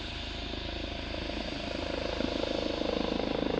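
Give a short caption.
Eurocopter AS365 N3 Dauphin II twin-turboshaft helicopter approaching, its rotor and turbine noise growing steadily louder.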